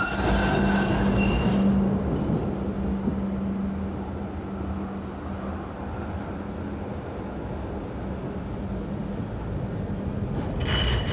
Zeelaan/Dorpsplein, Lombardsijde, Belgien - Trams
"Kusttram" trams screeching in a curve. Zoom H4n.
Middelkerke, Belgium